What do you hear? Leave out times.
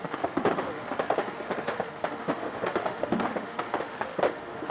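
Fireworks and firecrackers going off all over a city at once: a dense, continuous crackle of many overlapping bangs and pops, some louder and some fainter, with no pause.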